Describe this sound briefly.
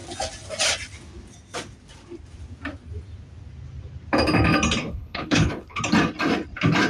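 Glass shades and the plastic socket rings of a wall light fixture being handled and fitted: clicking, scraping and light knocks in three stretches with pauses between.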